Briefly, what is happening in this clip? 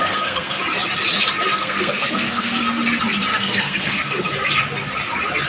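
Steady running water, with a faint steady high tone underneath.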